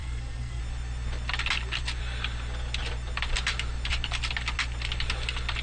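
Typing on a computer keyboard: short bunches of quick key clicks as commands are entered, over a steady low hum.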